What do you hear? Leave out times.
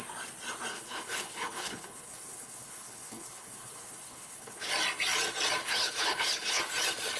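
Hand sanding along a profiled cocobolo strip with sandpaper: rough rubbing strokes of abrasive on wood.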